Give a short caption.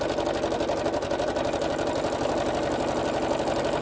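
Domestic sewing machine running steadily, its needle stitching continuously during free-motion thread painting around a fabric-painted leaf.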